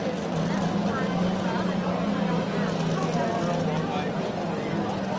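Superstock pulling tractor's engine idling steadily with a low, even hum while hooked to the sled, under a murmur of voices.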